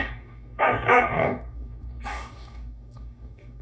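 Husky vocalising, the chatty 'talking' of the breed: a short call at the start, then a louder call of under a second that wavers up and down in pitch, then softer sounds.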